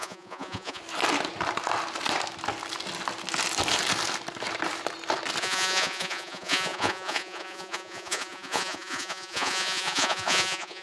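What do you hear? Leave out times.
Plastic shrink wrap and packaging crinkling and crackling in irregular bursts as a sealed hockey card box is torn open and its wrapped card packs are pulled out and handled.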